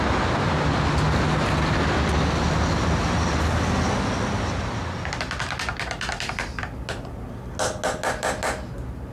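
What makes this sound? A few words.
traffic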